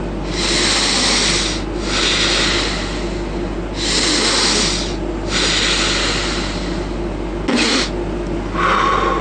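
Several long breaths in and out through the nose while the cheeks are held full of air, then a short, sharp pop of air let out of the puffed cheeks about three-quarters of the way through, followed by a softer breath. This is the 'breathe and pop' practice step for didgeridoo circular breathing, done without the instrument.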